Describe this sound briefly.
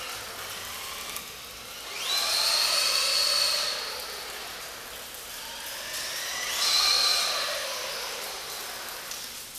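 Brushless electric motor and gears of a 2S-powered RC truck whining at full throttle in four bursts.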